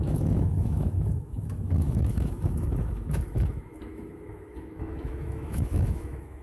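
Road and engine noise heard inside a moving car's cabin: a low rumble that eases about three and a half seconds in, with a couple of faint clicks.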